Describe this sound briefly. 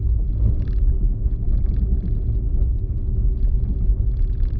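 A 2018 Nissan Frontier Pro-4X's V6 engine running at low speed, a steady low rumble, with frequent knocks and rattles from the truck working over a rough dirt track.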